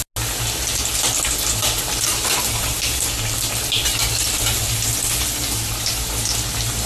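Hot oil sizzling and crackling steadily as vermicelli-coated chicken cutlets deep-fry in a steel kadai on a low flame, with a very brief dropout just after the start.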